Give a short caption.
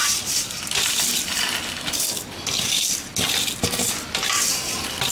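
Stainless steel tongs clattering and scraping against a stainless steel colander in quick, irregular knocks, with a few short metallic rings, as fried garlic is scraped out onto a plate.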